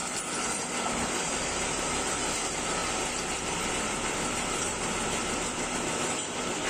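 Electro-pneumatic pipe bending machine running: a steady, unbroken mechanical noise with a thin steady tone through it.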